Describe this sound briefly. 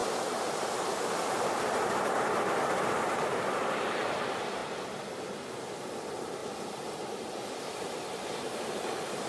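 Sea surf washing up onto a beach.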